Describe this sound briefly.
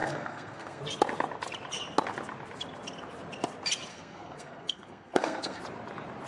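Tennis ball struck back and forth in a long rally on a hard court.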